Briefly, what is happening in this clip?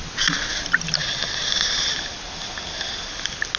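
Underwater camera on a float rig being knocked as it swings: a sharp knock.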